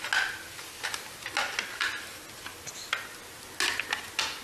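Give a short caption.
Hard plastic shape blocks clicking and tapping against the plastic lid of a child's shape-sorter toy: about a dozen light, irregular knocks as the pieces are tried in the holes.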